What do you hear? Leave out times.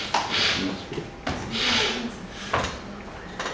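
Indistinct low voices in a hall, with irregular knocks, rustles and clatter from papers and a laptop being handled at the lectern.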